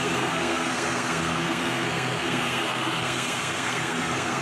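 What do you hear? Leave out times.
ATR 72's twin turboprop engines running at taxi power: a loud, steady propeller drone made of several even tones, with a hissing whine on top.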